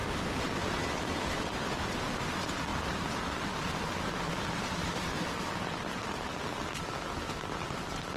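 Heavy rain falling on dense foliage and a muddy path: a steady, dense hiss that cuts off suddenly near the end.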